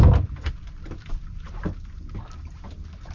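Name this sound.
thump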